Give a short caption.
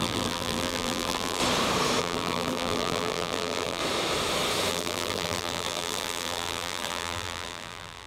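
Hannover Stadtbahn TW 6000 light-rail cars running on the tracks.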